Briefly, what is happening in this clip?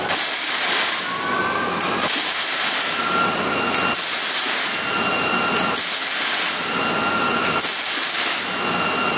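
MIG welder laying short tack or stitch welds on a steel frame rail.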